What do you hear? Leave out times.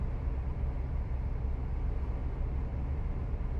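Steady low engine drone and road noise inside a Scania truck's cab while it drives along at speed.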